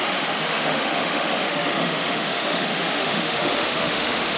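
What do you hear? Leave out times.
Waterfall plunging into a rock pool: a steady rush of falling water.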